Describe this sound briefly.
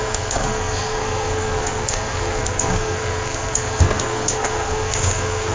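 Scattered light clicks of a computer keyboard and mouse, irregular, over a steady electrical hum.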